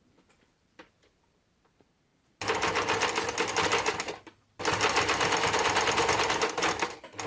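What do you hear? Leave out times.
Electric sewing machine running in bursts, zigzag-stitching around the edge of a fabric mask.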